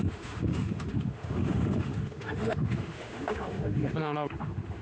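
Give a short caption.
Irregular knocks, thumps and rustling as men haul a fishing net and its ropes aboard a small boat, with wind buffeting the microphone.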